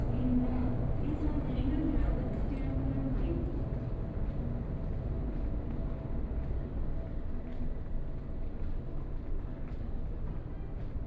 Chiang Kai-Shek Memorial Hall Station - soundwalk
The road from the ground, Then go into the MRT station, Sony PCM D50 + Soundman OKM II
Taipei City, Taiwan, 6 September